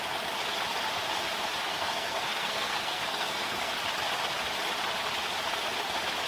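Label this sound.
pouring water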